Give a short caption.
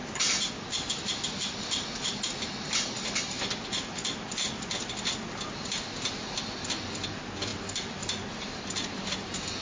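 Bowstring serving jig spun by hand around the string, winding serving thread onto it: a continuous run of irregular light clicks and rattles.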